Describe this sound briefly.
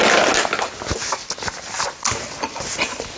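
Close-miked eating of jajangmyeon.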